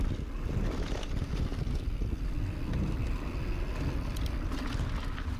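Wind buffeting the microphone and a mountain bike's tyres rumbling over dirt and rock on a fast ride, with a few sharp rattling clicks about four and a half seconds in. The noise eases near the end as the bike slows.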